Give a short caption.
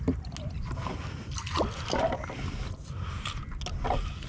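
Knocks, scrapes and some sloshing in a boat as a large wallago catfish is handled and tied up.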